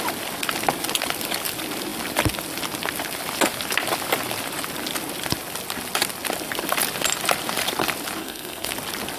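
Ice axe picks striking snow-ice: sharp, irregular knocks and crunches, a dozen or so, over a faint steady hiss.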